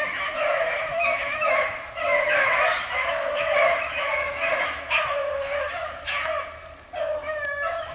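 A pack of beagles baying together, several hounds giving voice at once in an unbroken chorus: the pack is running a rabbit's trail.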